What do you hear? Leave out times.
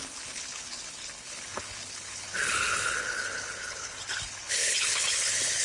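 A woman drawing on a cigarette and blowing out smoke: three long breathy exhales, the last starting with a short voiced sigh.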